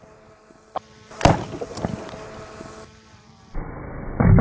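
A 12-gauge shotgun blast about one and a half seconds in, sharp and very loud with a fading tail. Near the end comes a dull, muffled, drawn-out low boom of the same shot.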